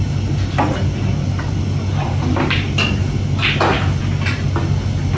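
A string of short clicks and knocks from snooker balls and cue on the table, the loudest about three and a half seconds in, over a steady low hum.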